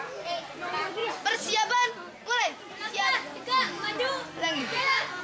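A crowd of schoolgirls chattering and calling out all at once, many high voices overlapping, with louder, higher calls from about a second in.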